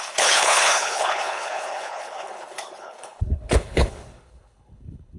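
Military truck-mounted salute launchers firing festive salute charges: a loud hissing burst with several sharp cracks that fades over about three seconds. Then two loud shots in quick succession over a low rumble.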